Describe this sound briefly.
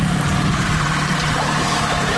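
Cabin motorboat's engine running steadily under way: a constant low hum with a faint steady whine above it, over an even hiss of water along the hull.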